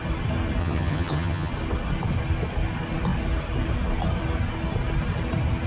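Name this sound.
computer mouse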